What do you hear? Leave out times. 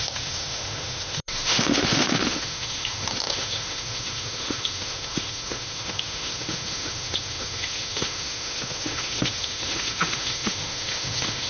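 Wontons deep-frying in a wok of hot oil, the oil sizzling loudly and steadily.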